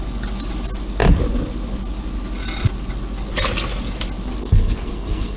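Water poured from a glass measuring cup into a mixing bowl, with dripping and splashing, along with a sharp knock a little over half a second in and a dull thump near the end.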